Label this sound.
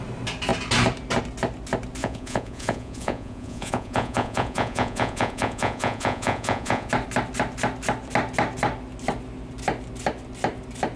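knife chopping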